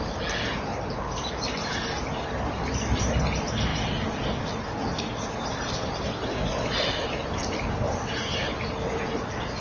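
Small birds chirping outdoors: short high calls at irregular intervals, a few seconds apart, over a steady background hiss.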